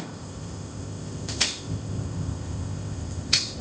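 Two sharp clicks, about two seconds apart, as hook fittings are worked out of and knocked against an aluminium rail channel.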